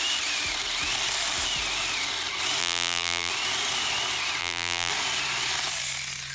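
Saker 4-inch mini battery chainsaw cutting through a thick stalk, its motor whine rising and falling as the chain bogs down and frees up in the wood. The cutting drops off near the end.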